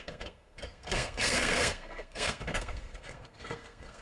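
Clicks and handling noise of hands working parts free inside a stove's control console, with one loud rasping burst lasting just under a second about a second in.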